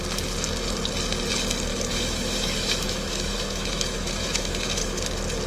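Eggs and bacon frying in a pan on a small propane camp stove, a steady sizzle with small scattered pops, over a faint low steady hum.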